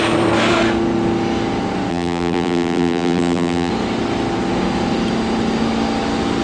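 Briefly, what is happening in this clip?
R32 subway train approaching and pulling into the platform.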